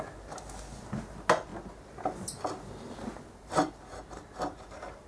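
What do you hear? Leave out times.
Irregular small metal clicks, knocks and scraping as a steel mounting bolt is tried and started by hand in a motorcycle front brake caliper.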